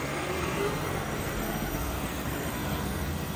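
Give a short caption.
Mack LEU garbage truck with a Leach rear-loader body: engine running and revving up through the gears as it pulls away.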